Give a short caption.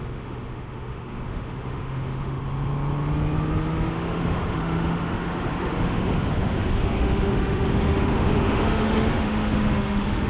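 Honda CBR1000RR Fireblade SP2's inline-four engine pulling steadily on the road.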